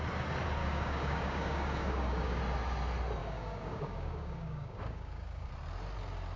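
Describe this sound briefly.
Kubota M5-091 tractor's four-cylinder turbo-diesel engine running under load while pushing snow.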